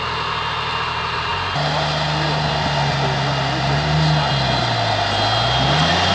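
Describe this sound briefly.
Jeep Wrangler's engine running at low revs as it crawls over boulders.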